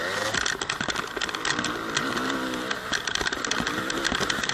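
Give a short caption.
Honda CR250 two-stroke single-cylinder dirt bike engine being ridden. Its pitch repeatedly rises and falls with the throttle, with many sharp clicks and rattles throughout.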